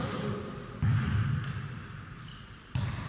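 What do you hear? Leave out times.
A football being kicked and bouncing on the floor of a large sports hall during a futnet rally: about ten hard thuds at uneven intervals, each ringing on in the hall's echo.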